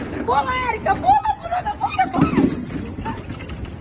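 People's voices talking over steady outdoor street noise.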